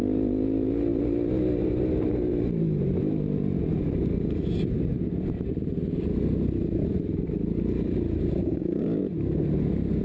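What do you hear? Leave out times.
Yamaha YZ250F four-stroke motocross bike's engine revving up and down as it is ridden over a dirt track, heard onboard.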